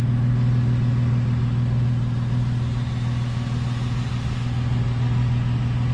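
Toyota FJ Cruiser's 4.0-litre V6 idling, heard from under the vehicle near the exhaust tailpipe: a steady low hum with no revving.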